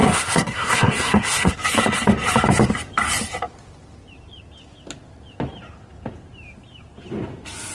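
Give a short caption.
A scrub brush rasping back and forth in a terracotta water dish in quick strokes, with spells of water spraying from a garden hose.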